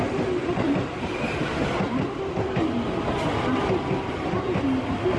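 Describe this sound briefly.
A ten-car JR West local train, a 221 series set coupled with a 223 series set, running into the platform.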